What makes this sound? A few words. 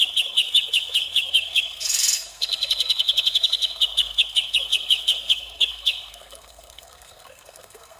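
bulbul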